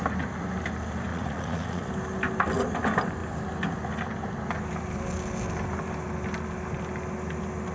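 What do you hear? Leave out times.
Tata Hitachi crawler excavator's diesel engine running steadily while it digs. The bucket scrapes and knocks against rock and stones.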